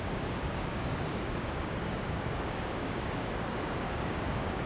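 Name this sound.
ocean surf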